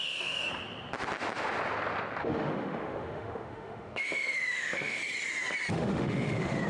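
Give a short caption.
A 60-gram ground fountain firework with titanium, spraying with a loud rushing hiss.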